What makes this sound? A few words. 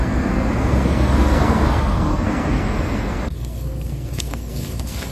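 traffic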